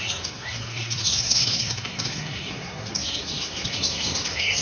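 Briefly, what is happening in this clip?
A flock of caged budgerigars and lovebirds chirping and chattering all at once: a dense, high-pitched twittering that swells and dips without pause.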